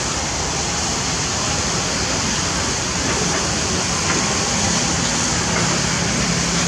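Steady background noise with a low hum underneath, like distant traffic; no clear monkey calls.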